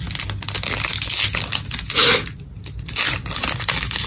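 Foil wrapper of a Panini Chronicles football card pack crinkling and being torn open by hand, a run of crackles and rips with a short lull about two and a half seconds in.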